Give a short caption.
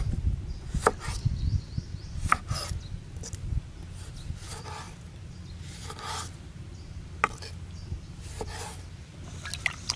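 A large kitchen knife chopping on a wooden cutting board.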